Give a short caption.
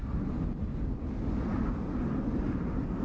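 Strong wind buffeting the microphone as a steady low rumble, over the steady hum of a Boeing 777's twin jet engines as the airliner taxis.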